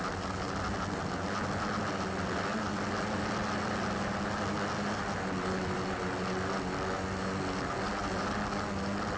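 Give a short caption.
Electric motors and propellers of a multirotor drone, picked up by its on-board camera: a loud, steady whine and buzz as it climbs.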